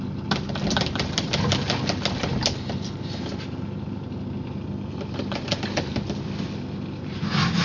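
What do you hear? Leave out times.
Dishwasher drain pump running on with a steady low hum, and bursts of rapid clicking and rattling that come and go over it. The pump keeps running although there is no water to drain, a fault the owner puts down to a stuck flood float switch.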